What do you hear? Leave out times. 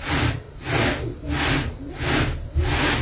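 Palms rubbing and pressing a round Kabyle semolina flatbread (aghrum) as it is turned on a hot griddle.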